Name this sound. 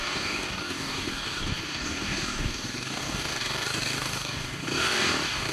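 dirt bike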